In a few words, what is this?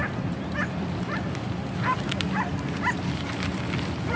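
dog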